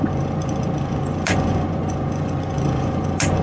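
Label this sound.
computer click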